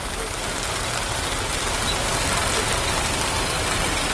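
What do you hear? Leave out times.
Farm tractor engines running as tractors drive past on a wet street, over the steady hiss of heavy rain.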